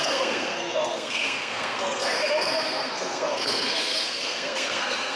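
Basketball game in a gym: indistinct voices of players and spectators echoing in a large hall, with short high squeaks from sneakers on the hardwood floor and a basketball bouncing.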